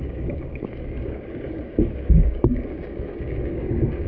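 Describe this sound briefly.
Muffled underwater sound of a camera submerged in the sea.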